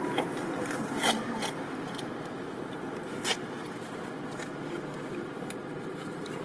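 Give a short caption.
Steady outdoor background noise.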